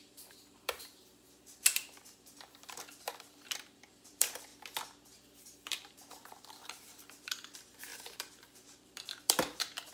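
Plastic Halloween skeleton being pulled apart by hand on a stone countertop: scattered clicks and knocks of the plastic joints and bones, with a loud cluster of clicks near the end.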